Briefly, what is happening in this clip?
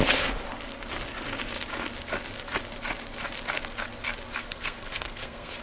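Hands squeezing and crushing loose gym chalk powder and clumps in a tub: soft crunching and crackling.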